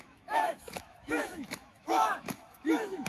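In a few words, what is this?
shouting group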